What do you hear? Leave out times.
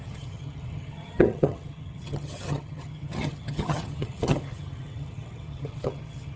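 Irregular knocks, taps and scrapes of small cardboard and plastic watch boxes being lifted out of a cardboard shipping box and set down.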